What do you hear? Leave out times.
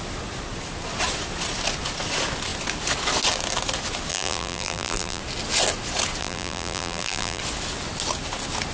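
Slick nylon of a quilted coat rustling and crinkling as it is handled.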